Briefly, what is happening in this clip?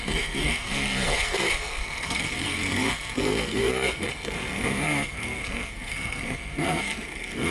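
Dirt bike engine revving up and down again and again as it is ridden over rough, bumpy ground.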